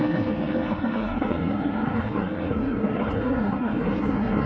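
Jet engines of an aerobatic formation flying overhead: a loud, steady rushing rumble.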